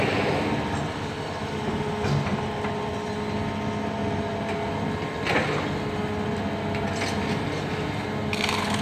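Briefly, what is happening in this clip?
Terex tracked excavator's diesel engine running steadily under load.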